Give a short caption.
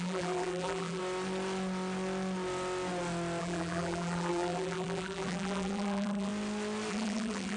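Loud four-cylinder engine of a 1990 Mazda Miata with a 1.8-litre engine swap, held at high revs during a long burnout.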